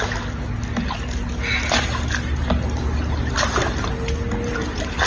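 Pool water splashing and dripping as a person climbs out of a swimming pool, with irregular small splashes, the two strongest about one and a half and four and a half seconds in, over a steady low hum.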